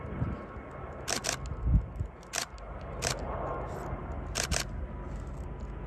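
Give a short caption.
Camera shutter clicks, single and in quick pairs and a triple, about nine in all, over a steady low rumble.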